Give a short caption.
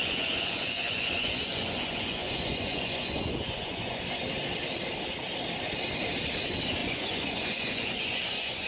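A South Western Railway Class 450 Desiro electric train pulling out, its traction motors giving a rising, stepped whine as it gathers speed.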